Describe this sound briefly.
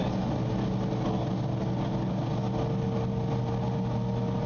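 Inside a 300 series Shinkansen car.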